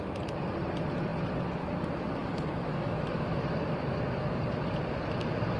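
Distant test train's engine droning steadily as it approaches, slowly growing louder, with faint scattered ticks over it.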